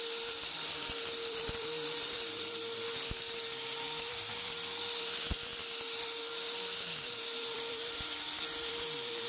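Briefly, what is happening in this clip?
Upright vacuum cleaner running on carpet and sucking up grit, with a steady high hum and faint crackling ticks as debris goes up the nozzle. A lower tone wavers up and down as the vacuum is pushed back and forth.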